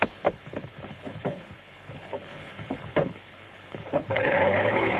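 About ten sharp, irregular knocks and clatters. Then, about four seconds in, a car engine comes in suddenly and runs steadily and louder.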